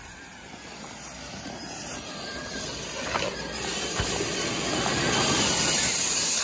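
Traxxas X-Maxx electric RC monster truck driving over a hard-packed dirt track, its hiss of motor and tyres growing steadily louder as it comes closer, with a couple of faint knocks partway through.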